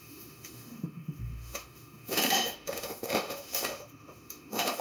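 A series of light metal clinks and knocks from a camping pot and stove stand being handled and set over a lit alcohol spirit burner.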